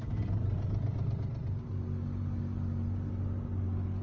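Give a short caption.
Bobcat 463 mini skid-steer's engine starting and running.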